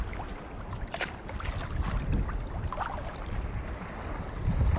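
Strong wind buffeting the microphone in a low rumble, with small water sounds; it gets louder near the end.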